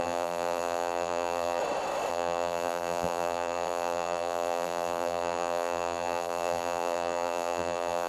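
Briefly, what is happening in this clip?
Steady rushing of a river running close by, an even noise with no change.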